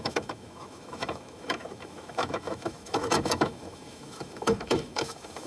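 Plastic center-console trim panel being set around the shifter and pressed into place by hand: scattered light clicks and taps, with a few sharper knocks near the end.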